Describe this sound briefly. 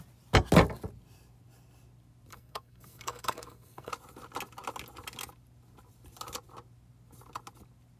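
Handling noise from the tablet that is recording: two loud scraping bumps as it is moved and set in place.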